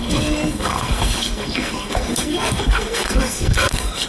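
Golden retrievers play-wrestling: scuffling, with scattered sharp knocks and clicks, one about two and a half seconds in and several close together near the end.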